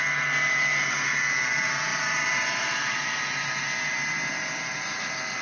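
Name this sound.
electric motor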